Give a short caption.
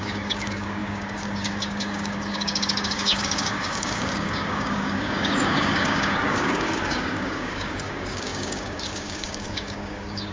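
A blue tit bathing in a bird bath.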